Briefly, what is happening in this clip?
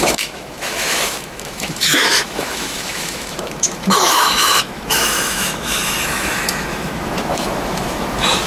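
A man's laboured, wheezing breathing as he slumps to the ground.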